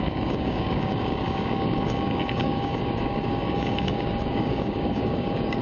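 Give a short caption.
Honda CB1300 Super Bol d'Or's inline-four engine running steadily at highway cruising speed, mixed with a dense rush of wind and road noise.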